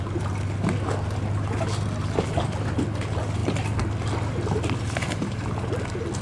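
Lakeside water lapping and slapping irregularly against a wooden jetty, over a steady low hum.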